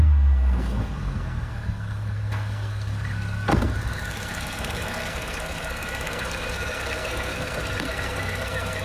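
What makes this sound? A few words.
car engine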